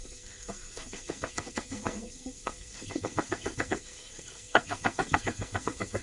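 Kitchen knife chopping fresh ginger into thin strips on a wooden cutting board: quick runs of sharp taps, several a second, broken by short pauses.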